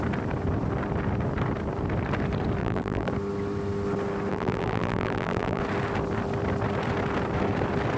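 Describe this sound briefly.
Small four-stroke outboard motor running at a steady cruising speed, holding one even pitch throughout. Wind buffets the microphone, over the rush of water from the boat's wake.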